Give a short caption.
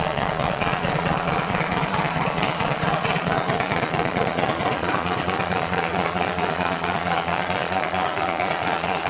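1999 Harley-Davidson Dyna Wide Glide's Twin Cam 88 V-twin with an aftermarket exhaust.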